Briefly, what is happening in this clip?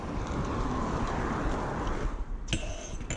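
A BMX bike rolling over brick paving, heard from a handlebar-mounted camera as a steady rumble of tyre noise and wind on the microphone.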